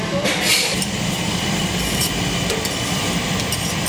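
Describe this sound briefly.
The steady roar of commercial kitchen gas burners under an iron griddle, with a metal spatula clinking and scraping on the griddle as flatbreads are flipped.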